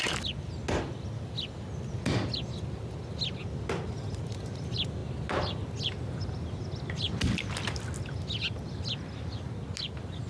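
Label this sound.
pickaxe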